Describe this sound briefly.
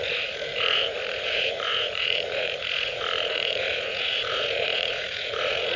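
A dense chorus of many frogs calling after rain, continuous and overlapping: a lower steady band of croaking with higher, rapidly pulsed calls over it.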